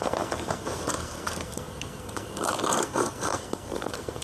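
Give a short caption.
Box cutter slicing along the packing tape of a cardboard shipping box: irregular crackling, scraping and tearing of tape and cardboard, with an occasional sharp click.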